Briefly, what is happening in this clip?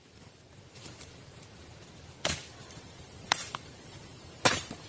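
Knife cutting into a wooden stick: scraping clicks and a few sharp cracks.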